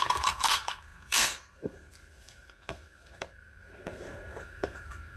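A single sharp rifle report from an AR-15-style rifle chambered in 7.62x39, about a second in and the loudest sound, after a brief burst of crackling strokes; a few faint clicks follow.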